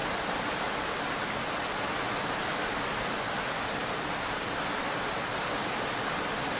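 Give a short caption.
Steady, dense rainfall: an even, unbroken hiss with a few faint drop ticks here and there.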